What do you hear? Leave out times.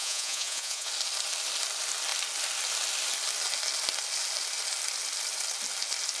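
Chopped garlic sizzling in hot oil in an aluminium pan, stirred and scraped with a wooden spatula.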